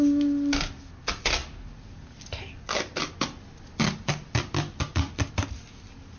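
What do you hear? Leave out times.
Elastic ace bandage being handled and unrolled, the fabric rustling and crackling.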